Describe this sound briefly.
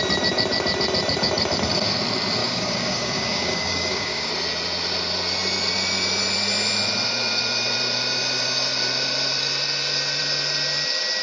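Small hobby jet turbine running on hydrogen gas, with a steady hiss and a high whine that slowly climbs in pitch as the turbine spools.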